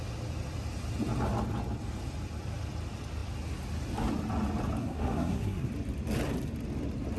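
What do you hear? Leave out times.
Cessna 152's four-cylinder Lycoming engine and propeller droning steadily at low power, heard inside the cabin, through the final approach and the roll on the turf runway.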